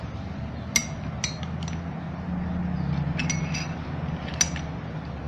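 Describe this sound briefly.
Screwdriver tip clinking against the metal of a pedestal fan motor's bushing and end housing while prying out the worn sleeve bushing: about seven sharp, briefly ringing clinks, some in quick pairs, over a steady low rumble in the background.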